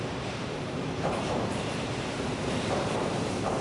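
24-series sleeper coaches rolling slowly into the platform: a steady low rumble of steel wheels on the rails, with a couple of faint clacks over rail joints.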